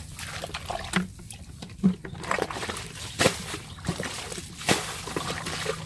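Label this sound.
water splashing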